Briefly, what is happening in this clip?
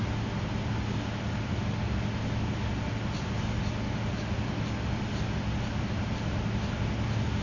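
Steady low electrical hum with a hiss under it, unchanging throughout.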